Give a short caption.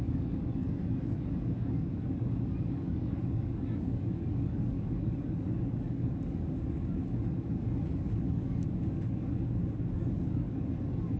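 Steady low rumble of a jet airliner's cabin in flight, heard inside the cabin at a window seat over the wing during the descent.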